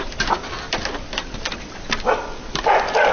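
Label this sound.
footsteps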